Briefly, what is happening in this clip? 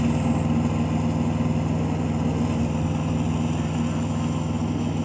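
Mini tractor's engine running steadily at constant speed as it pulls its cage wheels through a flooded paddy field, fading slowly as it moves away.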